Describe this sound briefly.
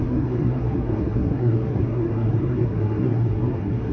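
Steady road and engine noise inside a moving car's cabin.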